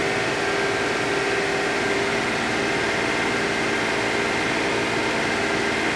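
Audi A6 2.8-litre V6 engine running steadily, held at a raised speed of about 2000 rpm.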